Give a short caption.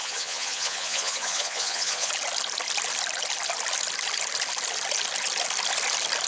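Shallow rain-fed stream trickling and splashing over rocks and gravel.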